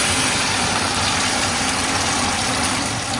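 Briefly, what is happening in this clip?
Sole fish deep-frying in hot oil in a wok: a continuous loud sizzle.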